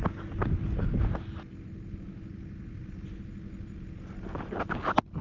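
Wind rumbling on a helmet-mounted action camera's microphone, with footsteps on the dirt pitch. The rumble eases after about a second and a half, leaving a faint steady hum, and a few clicks and knocks follow, the sharpest near the end.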